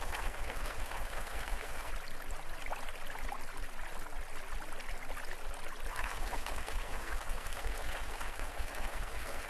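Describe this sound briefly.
Steady running-water sound like a flowing stream, unchanging throughout, with a constant low hum underneath.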